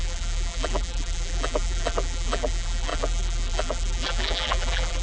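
Computer mouse clicking about six times, each click a quick double tick of press and release, followed about four seconds in by a short run of keyboard typing.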